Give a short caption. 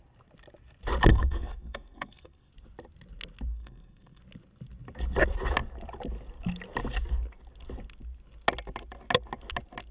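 Water sloshing and muffled knocks and clicks picked up through a GoPro's underwater housing as a diver moves and handles a speared sheepshead on the spear.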